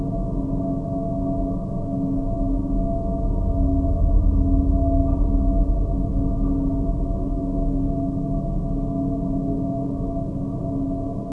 Jūrmala, Latvia, chimneys support wire
contact mics and geophone on chimney's support wire